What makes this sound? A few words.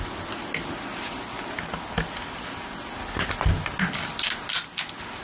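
gun parts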